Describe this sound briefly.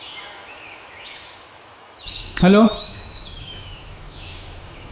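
Birds chirping and calling in the background, faint, with many short high calls over a quiet outdoor haze.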